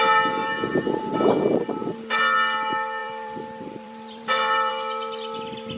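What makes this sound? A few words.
church bell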